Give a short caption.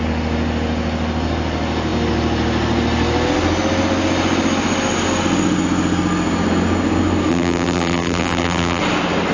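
Class 185 diesel multiple unit idling.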